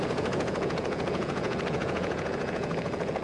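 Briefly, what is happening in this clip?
Robinson light helicopter hovering and hover-taxiing low, with a steady rotor and engine sound.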